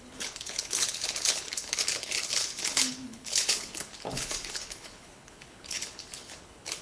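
Clear plastic candy bags crinkling as they are handled, in irregular bursts, with a quieter stretch around the middle.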